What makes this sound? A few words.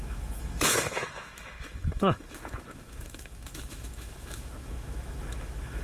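shotgun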